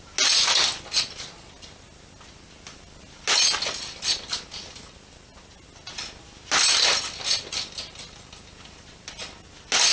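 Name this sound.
punching bag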